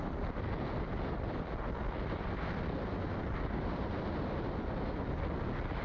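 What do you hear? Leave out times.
Steady wind buffeting the microphone of a camera held out of a moving open-top jeep.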